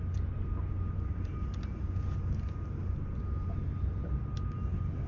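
A boat motor holding the boat in place runs with a steady low hum and a faint constant high whine, with a few light ticks over it.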